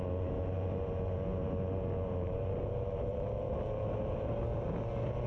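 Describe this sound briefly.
Racing kart's two-stroke engine running hard, heard from the driver's seat.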